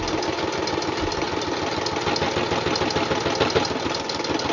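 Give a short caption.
Brother XR3340 computerized sewing machine stitching along the edge of paper-bag journal pages.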